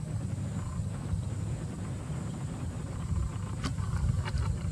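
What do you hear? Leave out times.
Steady high-pitched insect drone over a low rumble.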